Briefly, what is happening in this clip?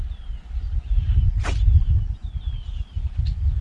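Wind rumbling on the microphone, with small birds chirping in short falling notes throughout.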